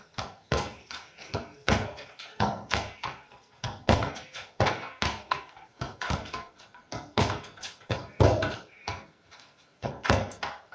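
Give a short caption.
A football kicked again and again with the instep against a wall and coming back.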